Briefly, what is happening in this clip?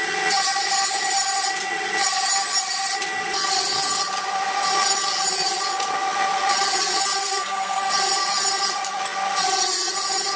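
Woodworking power tools working wood.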